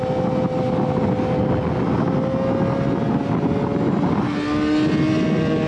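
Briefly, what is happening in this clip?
Yamaha R6's inline-four engine running at a steady cruising pace over a wide rush of wind noise.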